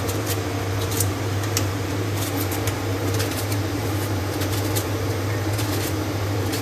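Kitchen knife slicing through red onion held in the hand, a crisp snick at each cut, coming irregularly over a steady low hum.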